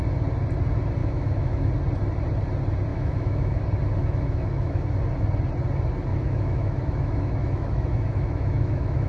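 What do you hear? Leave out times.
Steady low rumble of a car's engine running, heard from inside the cabin, with no change in pitch or level.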